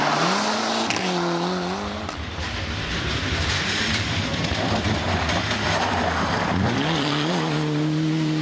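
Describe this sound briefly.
Mitsubishi Lancer Evolution IX rally car's turbocharged four-cylinder engine revving hard at full stage pace. Its pitch climbs and drops again and again through the gear changes.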